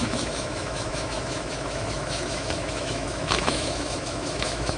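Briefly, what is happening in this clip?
Dry instant potato flakes poured from a paper bag into a plastic measuring cup: a soft, grainy rustle with a few light clicks, over a steady low hum.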